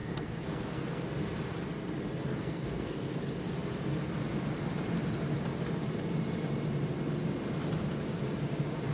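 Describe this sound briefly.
Engine and tyre noise of a motor vehicle driving steadily along a town street, heard from inside the cab as a continuous low hum that grows gradually louder.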